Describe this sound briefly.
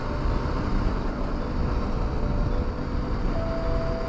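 Honda 400X motorcycle's parallel-twin engine running at steady cruising speed, under a heavy rush of wind on the microphone.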